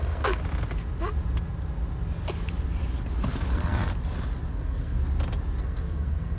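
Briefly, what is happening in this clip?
Steady low rumble of a GMC vehicle's cabin.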